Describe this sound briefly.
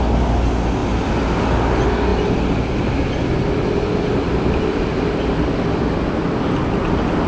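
Busy city road traffic, cars and buses running alongside, heard from a moving electric scooter, under a steady low rumble of wind on the action camera's microphone.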